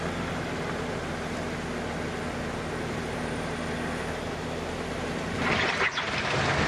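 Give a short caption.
Dump truck's diesel engine running steadily with the box raised.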